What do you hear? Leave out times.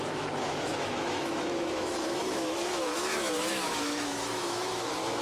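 Winged 360 sprint cars' V8 engines at racing speed, their pitch rising and falling continually as the drivers get on and off the throttle through the turns and down the straights.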